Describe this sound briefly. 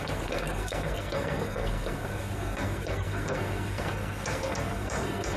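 Silicone spatula stirring and scraping a thick butter, flour and milk paste in a metal kadai, with irregular light clicks and knocks against the pan as milk is worked into the roux to keep lumps from forming.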